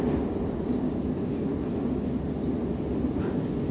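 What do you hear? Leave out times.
Cabin noise inside an 81-760/761 "Oka" metro car running between stations: a steady rumble of wheels on the rails and the car's running gear, with some clickety-clack, swelling a little now and then.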